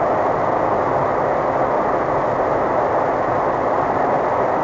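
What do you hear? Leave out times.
Steady tyre and road noise with a low engine hum, heard from inside a car's cabin cruising at motorway speed.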